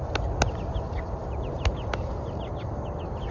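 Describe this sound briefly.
A flock of young meat chickens peeping, many short falling peeps overlapping.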